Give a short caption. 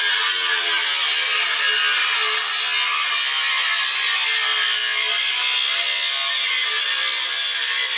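Reciprocating saw with a metal-cutting blade cutting through a car's steel exhaust pipe to remove the resonator.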